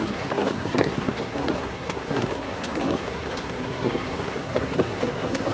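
Inside a jeep driving over a rough track: the engine hums low and steady under a constant patter of small rattles and knocks, and the engine note changes about three and a half to four and a half seconds in.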